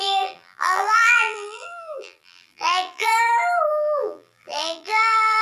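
A young girl singing alone in a high voice, without accompaniment, in several short phrases; she holds the last note steadily near the end.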